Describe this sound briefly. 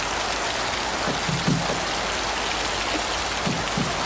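Steady rain, an even hiss, with soft low drips or taps scattered through it.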